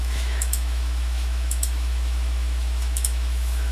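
A steady low hum with faint room noise under it, and a few faint, sharp clicks scattered through it.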